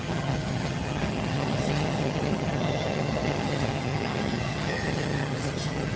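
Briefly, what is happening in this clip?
Double-stack intermodal container cars rolling past: a steady rumble of steel wheels on rail, with faint high-pitched squealing tones and scattered clicks and clanks from the wheels and cars.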